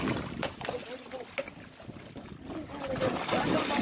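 A hooked yellowfin tuna being hauled alongside a small fishing boat on a handline: two sharp knocks about a second apart, then water splashing at the surface near the end. Men's voices and wind on the microphone run underneath.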